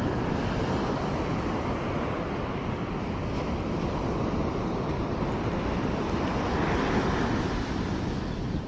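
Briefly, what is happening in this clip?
Surf breaking and washing on a sandy beach, a steady rushing with swells in level, with wind buffeting the microphone.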